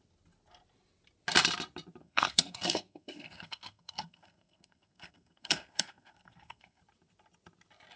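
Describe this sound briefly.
Plastic clicks, knocks and rattles of a Transformers Siege Ultra Magnus action figure being handled and transformed, as its parts are moved and snapped into place; the clicks come irregularly, in clusters.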